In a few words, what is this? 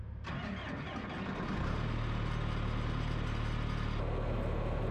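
diesel engine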